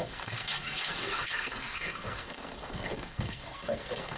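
Irregular sharp knocks and clicks of rod, reel and tackle being handled as a small fish is reeled up and swung aboard, over a steady hiss of wind and sea.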